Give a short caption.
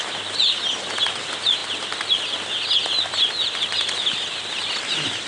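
A dense chorus of hundreds of baby chicks peeping, many short high chirps overlapping without a pause.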